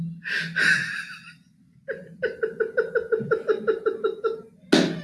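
A man laughing: breathy, wheezy bursts of laughter, then after a short lull a long run of rapid high-pitched giggles, about six a second. A loud burst of laughter comes near the end.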